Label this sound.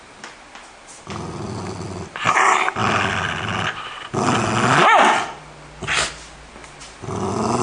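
dog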